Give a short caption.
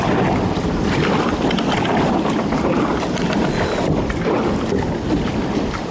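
Loud steady rush of river water around a kayak.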